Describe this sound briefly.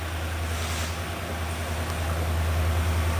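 Two EMD diesel-electric freight locomotives, an SD70M-2 leading, running with a steady low engine rumble that grows louder as the train draws near.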